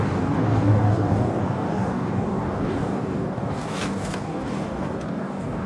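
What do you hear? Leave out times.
Steady low hum and rushing noise of a car cabin with the car switched on.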